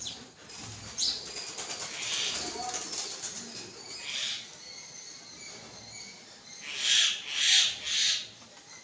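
House sparrows' wings fluttering in short flurries as they hop and fly off the feeding table, the loudest three coming close together near the end, with a few brief high chirps.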